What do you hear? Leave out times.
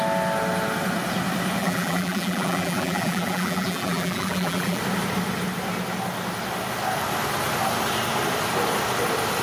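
Diesel train idling at a station platform, a steady engine hum.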